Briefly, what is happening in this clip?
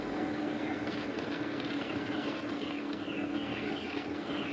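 Steady engine drone of a bulldozer clearing forest.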